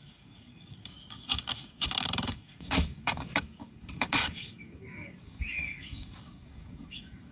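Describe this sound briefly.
Hands working cardboard: marker strokes scratching across the card, with scattered taps, scrapes and rustles as the box and sheet are handled.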